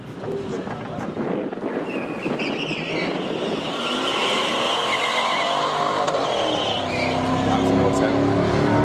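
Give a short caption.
Two cars launching off the line in a quarter-mile drag race: a Chevrolet Camaro Z28's V8 and a 2006 Seat Leon FR TDi diesel accelerating hard, engine notes rising through the gears.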